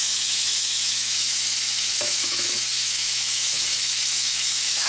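Chopped raw chicken sizzling in hot oil in a pan with sautéed onion, ginger, garlic and spices; the sizzle starts suddenly as the chicken goes into the pan and then holds steady.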